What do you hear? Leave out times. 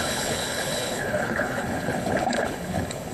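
Scuba diver breathing through a regulator underwater: a short hiss on each inhale.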